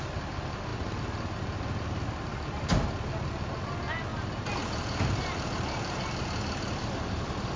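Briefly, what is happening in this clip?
Street traffic close up: the low, steady run of large buses' diesel engines idling, with motorcycles passing close by and voices in the background.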